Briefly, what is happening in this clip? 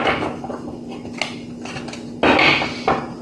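A deck of tarot cards being shuffled by hand.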